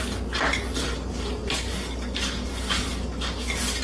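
A red-handled utensil stirring chicken salad with mayonnaise in a glass mixing bowl: a soft, wet squishing with two sharp knocks of the utensil against the glass near the start and a lighter one a little later.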